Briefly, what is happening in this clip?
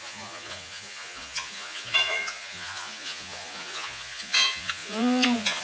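Food sizzling in a hot pan with a steady hiss.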